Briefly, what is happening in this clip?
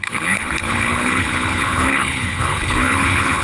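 Motocross bike engines racing, heard onboard one bike.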